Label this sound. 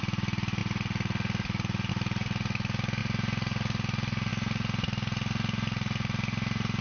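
water pump engine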